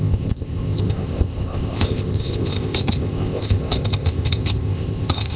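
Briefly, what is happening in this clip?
Turbocharged BMW E36 M3 inline-six heard from inside the cabin at light throttle and low, steady revs, a constant drone.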